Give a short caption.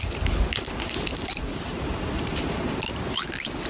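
Fresh stinging nettle stem being split open lengthwise with the thumbs, working up the stem: a run of irregular sharp crackles and tearing sounds as the stem splits.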